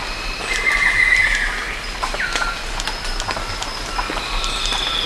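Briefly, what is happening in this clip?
Tropical rainforest ambience: birds and insects calling.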